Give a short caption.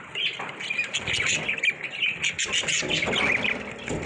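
A flock of budgerigars chattering in a cage.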